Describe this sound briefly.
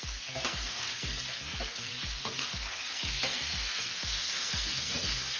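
Rabbit pieces frying in olive oil in a paella pan.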